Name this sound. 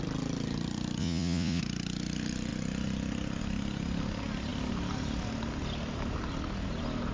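vehicle engine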